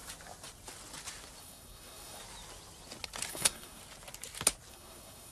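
Split firewood knocking together as logs are picked up off a woodpile: a few sharp wooden knocks from about three seconds in, after a quieter stretch of soft steps and rustling.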